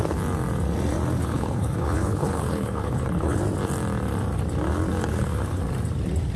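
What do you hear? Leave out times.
A group of motorcycles, mostly cruisers, running together at idle and being revved.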